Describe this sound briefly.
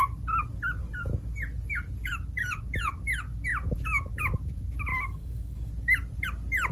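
Six-and-a-half-week-old puppy whimpering.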